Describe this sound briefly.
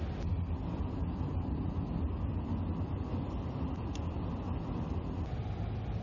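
Steady low rumble of a car driving on a snowy, slushy highway, heard from inside the cabin: tyre and engine road noise.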